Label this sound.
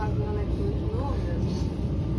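metro train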